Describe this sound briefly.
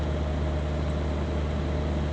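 Low, steady hum of a diesel locomotive engine.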